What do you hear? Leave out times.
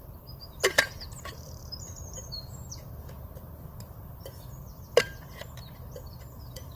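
Flair bartending bottle and metal shaker tin clinking against each other as they are caught and stalled.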